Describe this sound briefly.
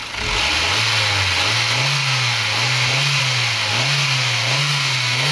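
Honda Civic Type R (EK9) B16B 1.6-litre DOHC VTEC inline-four idling.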